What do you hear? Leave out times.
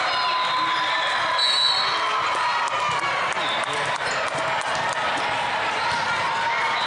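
Din of a crowded indoor volleyball tournament hall: many indistinct overlapping voices of players and spectators, with volleyballs being hit and bouncing on the court floor.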